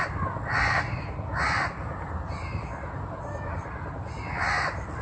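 A crow cawing: three harsh caws in quick succession, a pause, then two more near the end, over a steady low rumble.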